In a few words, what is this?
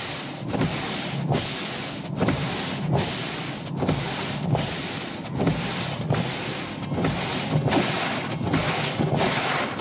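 windshield wiper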